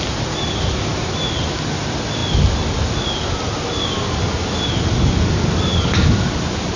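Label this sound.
bird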